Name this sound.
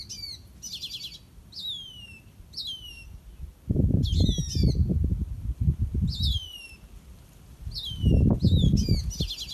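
bird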